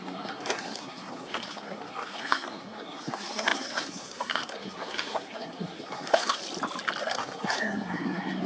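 Water lapping and trickling against the side of a wooden country boat, with small irregular splashes and drips and a sharper splash about six seconds in.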